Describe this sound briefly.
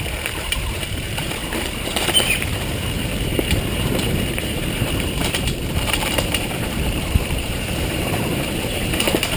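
Downhill mountain bike rolling down a dirt forest trail, heard from the rider's helmet camera: a steady low rumble of tyres on dirt and air over the microphone, with scattered sharp knocks and rattles from the bike over bumps.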